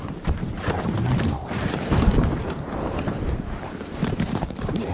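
Close rustling and handling noise with scattered clicks: someone crawling back inside a camp shelter, fabric and gear shifting against the microphone.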